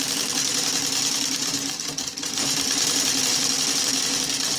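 Sewing machine running steadily as it stitches a hem along a strip of fabric, easing off briefly about two seconds in.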